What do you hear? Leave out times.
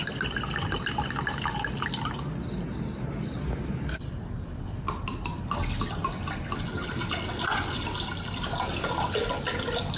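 White wine glugging from a bottle into glasses in two separate pours, each a fast run of gurgles with a ringing note from the glass.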